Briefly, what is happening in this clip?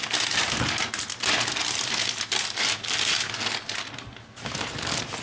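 Crinkly softbox diffusion fabric rustling and crinkling as it is handled and pulled about inside a NiceFoto parabolic softbox, with a few sharp clicks.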